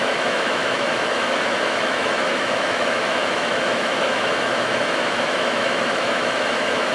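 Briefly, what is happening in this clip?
Fume extractor fan running steadily: an even rushing noise with a faint hum in it, unchanging throughout.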